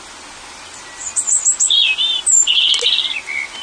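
A songbird singing: a quick run of high chirps and warbled notes begins about a second in, after a near-silent start. One sharp click sounds a little after two and a half seconds in.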